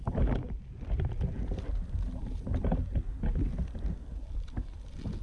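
Inline skate wheels rolling over rough asphalt, a loud uneven rumble with short scuffs now and then, mixed with wind buffeting the microphone.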